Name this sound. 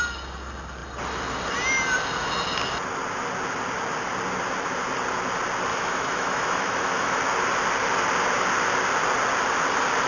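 cat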